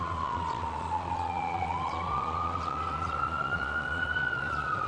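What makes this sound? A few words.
siren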